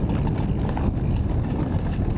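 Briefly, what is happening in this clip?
Moots Mooto-X RSL titanium hardtail mountain bike rattling down a leaf-covered dirt singletrack: tyres rolling and crunching over dry leaves and the bike chattering over the bumps, with wind on the microphone.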